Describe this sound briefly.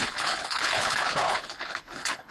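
A paper shopping bag crinkling and rustling loudly as a cat moves about inside it.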